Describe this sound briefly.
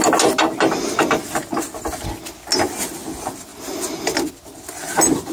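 Irregular metallic clinks, knocks and rattles from the Fiat 54C tractor's rear hitch linkage and chains being shifted and pinned by hand while a plough is attached.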